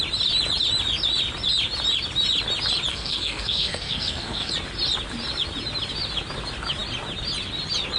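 Hundreds of day-old chicks peeping all at once in a brooder: a dense, continuous chorus of short, high, falling peeps.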